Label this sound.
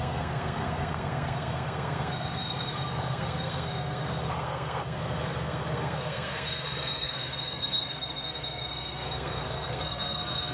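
freight train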